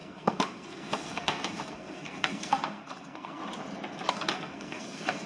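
Handling noise from a plastic-wrapped Hikvision indoor intercom monitor: irregular clicks, taps and rustles as it is turned in the hands and worked on against its wall bracket.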